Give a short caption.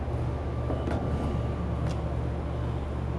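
Steady, loud low machinery drone in a brewhouse, with a few short scrapes and knocks as a long-handled rake drags wet spent grain from the mash tun's steel side door into a bin.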